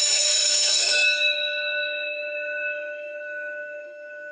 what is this
Made from recording an actual school bell.
school, bell, ring